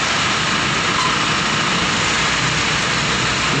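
Steady street traffic noise with a vehicle engine running: an even, continuous rush with no breaks.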